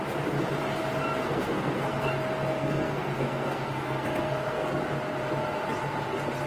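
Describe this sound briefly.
Kintetsu 8810 series electric train running.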